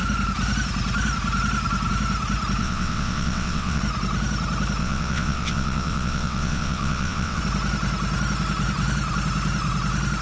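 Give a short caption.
Harley-Davidson Night Rod Special's liquid-cooled Revolution V-twin idling steadily through aftermarket Vance & Hines exhausts. A steady high whine runs over the exhaust note.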